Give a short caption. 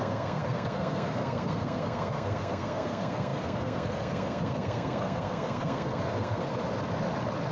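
Whitewater in a rocky stream rushing and churning over rocks: a steady, full rushing noise.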